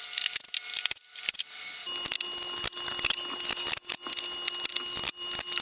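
Irregular wooden knocks and clatter as plywood and boards of a chicken nesting box are handled and set against the coop framing, with a faint steady hum coming in about one and a half seconds in.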